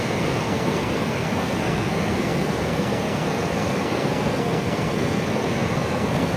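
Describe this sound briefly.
River in spate rushing over rocks through rapids: a steady, unbroken rush of water.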